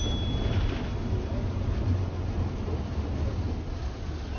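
A steady low rumbling noise with a hiss over it.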